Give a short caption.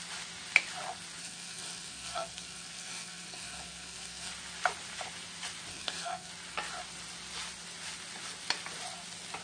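Rice frying in a metal pan, sizzling steadily while a wooden spatula stirs and tosses it, knocking against the pan irregularly.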